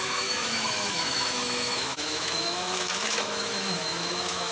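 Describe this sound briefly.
Upright bagless vacuum cleaner running over heavily soiled carpet, its motor whining steadily. Now and then there is a short crackle as debris is sucked up.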